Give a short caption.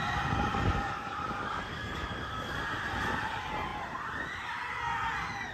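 Riders on the Expedition Everest roller coaster screaming and whooping in several overlapping voices, over the rumble of the train running on its track.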